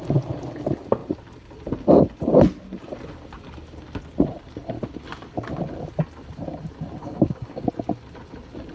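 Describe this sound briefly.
A pot of soup simmering.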